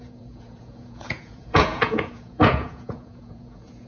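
Tarot cards striking a wooden desk: two sharp knocks a little under a second apart, with a few lighter taps around them.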